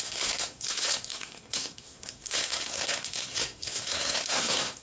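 Plastic bag of cotton yarn crinkling and rustling as it is cut open with scissors and a ball is pulled out, a quick irregular run of rustles that stops shortly before the end.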